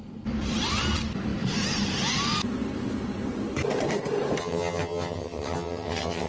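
Cordless drill/driver spinning screws out of a metal panel in short runs, its motor pitch rising and falling with each trigger pull. From about three and a half seconds in come sharp clicks and knocks as the panel is handled.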